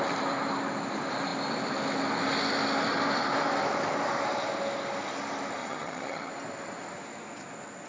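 A distant engine passing by: a steady hum that swells to its loudest about two and a half seconds in and then slowly fades away.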